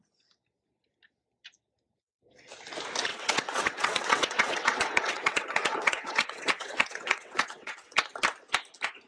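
Audience applause. It starts about two and a half seconds in after a short quiet and thins to a few separate claps near the end.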